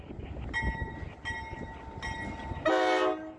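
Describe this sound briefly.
ALCO diesel locomotives' air horn blowing for a grade crossing.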